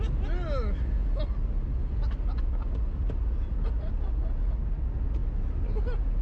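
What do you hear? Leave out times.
Mercury Marauder's V8 heard from inside the cabin at full throttle.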